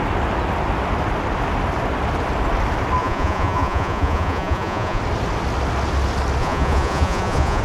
пл. Революции, Челябинск, Челябинская обл., Россия - The main square of Chelyabinsk. Lenin monument. Big traffic cars.
The main square of Chelyabinsk. Lenin monument. Big traffic cars.
Zoom F1 + XYH6
22 February 2020, 21:05